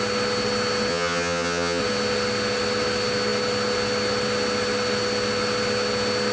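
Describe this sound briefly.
Vacuum cleaner motor running continuously: a steady rush of air with constant whining tones, unchanging in pitch and loudness.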